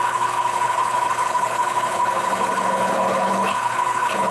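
Sherline mini mill's spindle running as a number 7 twist drill bores a clearance hole in 12L14 leaded steel: a steady motor whine, with a lower hum that comes and goes from about one and a half seconds in and a few light ticks near the end.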